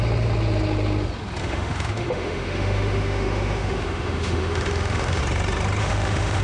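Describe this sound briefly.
Tractor diesel engine running steadily while pulling a soil-loaded tipper trailer.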